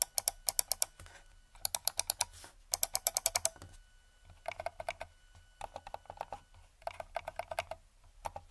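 Rapid runs of mouse-button clicks. First come the sharp, bright clicks of a Logitech MX Master 3's standard switches. From about three and a half seconds in they give way to the much quieter, muffled clicks of the MX Master 3S's quiet-click switches.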